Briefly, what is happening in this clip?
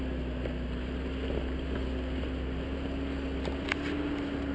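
1984 Toyota SR5 4x4 pickup's engine running while it drives off-road.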